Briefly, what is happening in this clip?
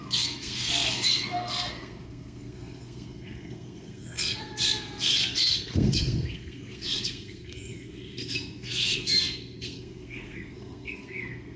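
Birds chirping and squawking in short, scattered bursts.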